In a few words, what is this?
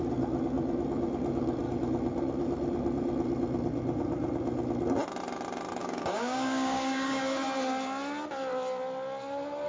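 motorcycle engine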